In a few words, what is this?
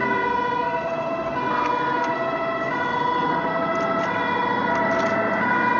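siren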